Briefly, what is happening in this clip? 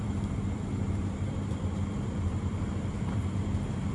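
A steady low mechanical hum with a constant low rumble under it.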